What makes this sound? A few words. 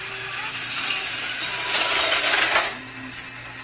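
toy train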